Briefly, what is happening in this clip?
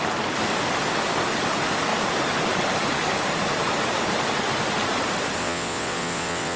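Steady rush of running water.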